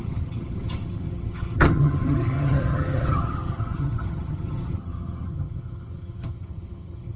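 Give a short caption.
Low steady rumble of a ferry under way, heard inside its passenger deck.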